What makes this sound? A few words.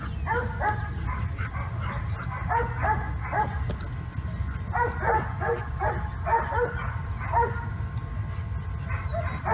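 dog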